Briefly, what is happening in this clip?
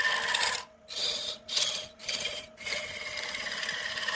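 Lathe tool cutting into spinning wood in repeated passes broken by short pauses, each pass with a faint falling whine, over a steady hum.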